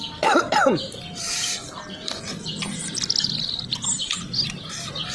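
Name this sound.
cough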